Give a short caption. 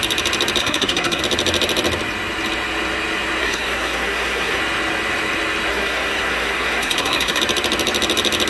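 Small metal lathe running, its indexable-insert cutting tool facing and turning a rusty steel tube.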